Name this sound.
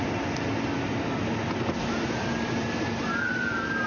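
siren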